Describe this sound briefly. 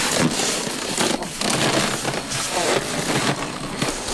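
Plastic bags rustling and crinkling in irregular spurts, with a few light knocks, as a foam box of food is handled and lifted.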